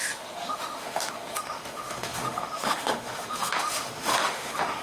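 Cardboard phone-box packaging being handled: a series of light taps and knocks, with a longer scrape or rustle of cardboard about four seconds in, as the inner box is lifted out and turned over.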